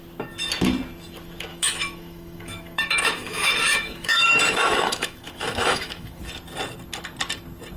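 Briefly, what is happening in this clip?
Tools and metal bicycle parts clicking and clinking during a mountain bike build.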